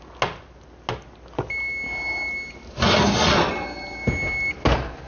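Electric oven beeping: a long, high beep about a second long, sounding twice, about two seconds apart, as its timer goes off. Mixed in are clicks and clatter from a glass baking dish and the oven rack being handled, and a sharp knock near the end as the oven door shuts.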